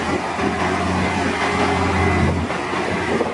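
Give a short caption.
Komatsu D53P crawler bulldozer at work: its diesel engine runs steadily under the clanking and rattling of its steel tracks, with a faint high whine.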